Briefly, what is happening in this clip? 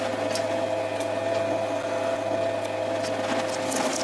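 Twin-shaft shredder running with a steady motor hum and whine while its cutter discs grind and tear through a rubber band ball, with dense, irregular clicking and crackling throughout.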